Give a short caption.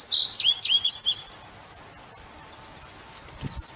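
Male indigo bunting singing.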